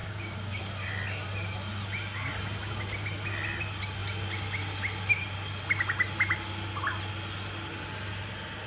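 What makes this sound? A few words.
bird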